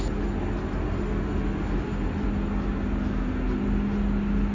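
Steady low rumble and hum of a diesel passenger train, heard from inside the carriage.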